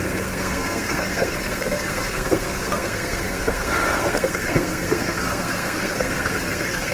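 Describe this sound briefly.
Small waves lapping and trickling against the hull of a fishing boat, faint and steady.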